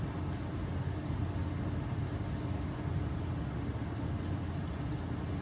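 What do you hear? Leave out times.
Sauce poured into a frying pan of half-cooked onions and simmering, over a steady low hum.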